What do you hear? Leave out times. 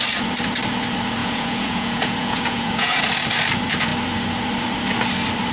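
A cat meowing, a run of several short calls that bend up and down in pitch late on. Earlier come a few brief rasping or rustling noises.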